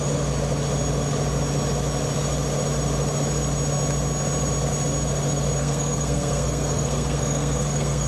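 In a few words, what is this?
ship engine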